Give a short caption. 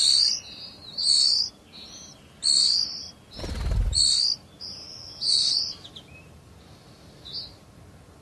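Blue-and-white flycatcher nestlings begging for food.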